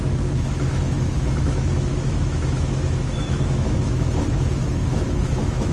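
Room air cooler's fan running: a steady low electric hum with a constant rush of air.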